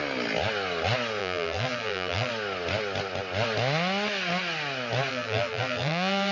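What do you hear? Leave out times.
Stihl MS 382 72 cc two-stroke chainsaw with a 52 cm bar and a new chain.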